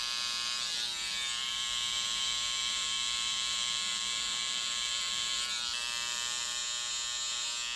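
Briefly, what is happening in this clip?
Electric hair clippers running with a steady buzz while tapering the hair at the side of the head. The tone shifts slightly a few times as the blade works through the hair.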